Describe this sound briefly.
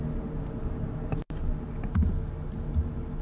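Steady low hum and room noise of a chamber picked up by an open microphone.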